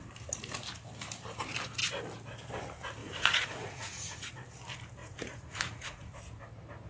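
A dog panting with its mouth open, in short irregular breaths, with one sharper click about three seconds in.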